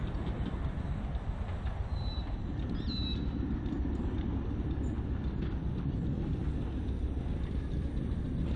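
A 1937 G&S 10¼-inch gauge 4-4-2 miniature steam locomotive running with its train, a steady rumble of wheels on the rails with faint clicks. A bird chirps briefly about three seconds in.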